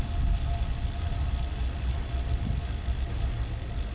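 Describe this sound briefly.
Wind rushing over a bicycle-mounted action camera's microphone, with road rumble from the tyres. It is loud at riding speed and eases off steadily as the bike slows almost to a stop.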